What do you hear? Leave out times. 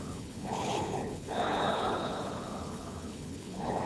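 A woman breathing slowly and audibly: soft breaths in and out, about five swells at an even pace.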